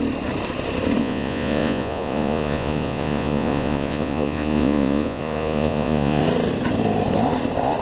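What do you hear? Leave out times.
KTM enduro motorcycle engine revving up and down as the bike picks its way up a rocky trail, heard close up from the bike itself.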